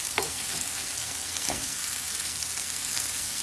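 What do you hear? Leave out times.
Ground-beef smash burger searing on a hot griddle pan with a steady sizzle as a spatula presses the patty flat.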